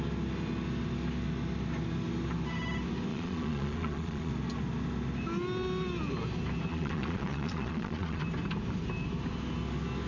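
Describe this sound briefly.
Excavator diesel engine running steadily under load, with hydraulic whine, heard from inside the cab while digging.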